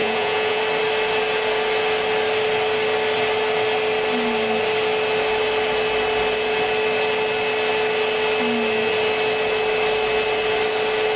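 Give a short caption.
Kress 1050 router spindle on a DIY CNC router running at full speed while milling a flexible clear PVC sheet: a loud, steady high whine at one pitch.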